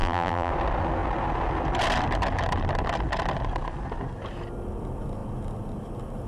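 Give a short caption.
Road and engine noise of a moving car, heard from inside the cabin through a dashcam's microphone.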